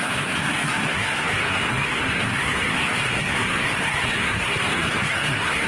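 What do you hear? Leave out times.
Steady hiss and splash of fountain jets falling into a pool.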